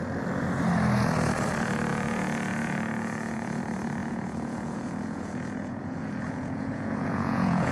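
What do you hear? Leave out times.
Several racing go-karts' small engines buzzing as the pack laps.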